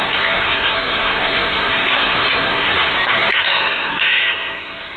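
Snooker cue striking the cue ball, then the balls clicking against each other: a scatter of sharp clicks over about four seconds over a steady background hiss.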